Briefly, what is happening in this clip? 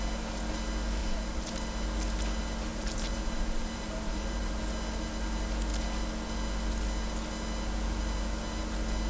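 Steady low electrical mains hum with a faint buzz of higher steady tones. Now and then a faint, brief scratch comes through: a watercolour brush stroking the paper.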